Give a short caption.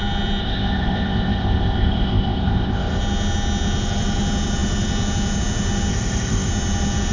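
Cabin noise of a tandem-rotor CH-47 Chinook helicopter in flight.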